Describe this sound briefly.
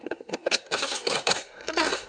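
Airsoft AK-74M rifle firing full-auto bursts right at the microphone.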